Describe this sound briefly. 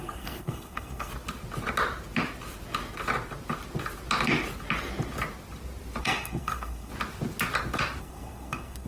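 Crosshead screwdriver turned by hand, driving a screw through a wooden side panel into the shelf: faint, irregular light clicks and ticks as the screw bites and the wooden parts shift in the hands.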